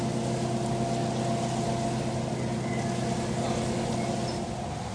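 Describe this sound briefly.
A ferry's engine running with a steady low hum.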